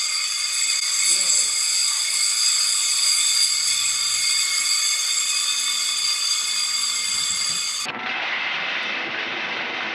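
Replica Frankenstein laboratory machines running: a steady electrical buzz with several high whining tones and one brief falling whine early on. About seven and a half seconds in it cuts abruptly to a duller rushing noise.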